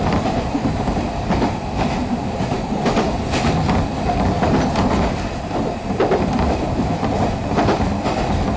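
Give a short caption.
Running noise of a Fukui Railway Fukubu Line train at speed, heard from on board: a steady, loud rumble of wheels on the rails with irregular clicks.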